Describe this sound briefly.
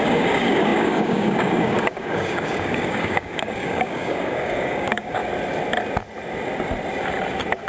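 Passenger train coaches rolling past close by at speed: a loud, steady rumble and hiss of wheels on rail.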